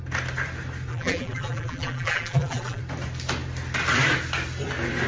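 Foam packing pieces and wrapped parts rustling and scraping as they are handled inside a plywood shipping crate, with a louder rustle about three and a half seconds in, over a steady low hum.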